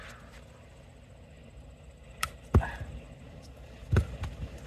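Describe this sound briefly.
Axe chopping a log for firewood: a light sharp tap.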